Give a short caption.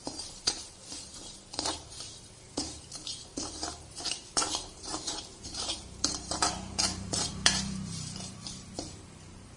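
Metal spatula stirring and scraping dry spice seeds around a metal kadhai: irregular scrapes and clinks of metal on metal.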